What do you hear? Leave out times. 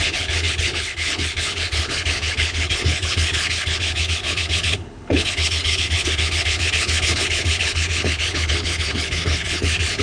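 Sandpaper rubbed by hand back and forth over a wooden knife handle: a scratchy rasping in quick, even strokes. It breaks off briefly a few times, and there are several sharp clicks.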